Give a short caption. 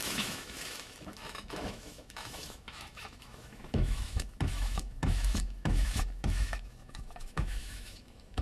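A lint roller worked by hand over a cloth mat.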